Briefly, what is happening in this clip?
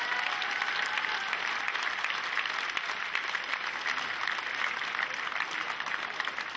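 Crowd applauding, many hands clapping at once.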